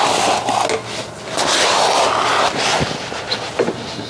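Rustling and scraping of a person shifting on a cardboard sheet on the floor, with a few light knocks.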